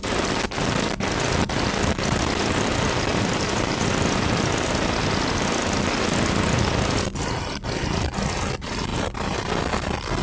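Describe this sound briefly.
Steady road and engine noise heard inside a moving car's cabin.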